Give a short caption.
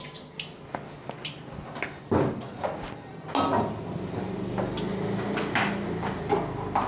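Metal kitchen utensils clattering against a wok and bowls.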